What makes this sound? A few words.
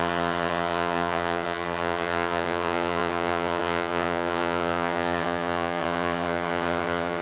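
earthmoving machine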